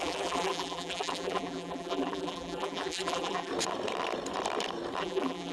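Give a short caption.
Giant Trance X0 full-suspension mountain bike riding a dirt single-track trail, heard through a camera mounted on the bike: continual rattling and knocking as it goes over bumps.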